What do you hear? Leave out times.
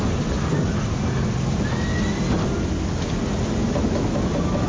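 Water coaster boat being hauled up the lift hill: a steady mechanical rumble from the lift.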